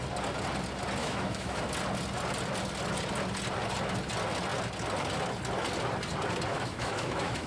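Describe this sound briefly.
Rural King RK37 compact tractor's diesel engine running as it pulls a Ford small square baler through a hay windrow, getting steadily louder as the rig comes closer.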